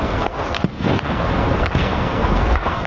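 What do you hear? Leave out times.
Aerial firework shells launching and bursting.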